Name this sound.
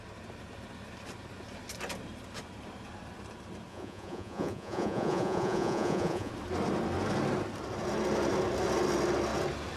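truck engine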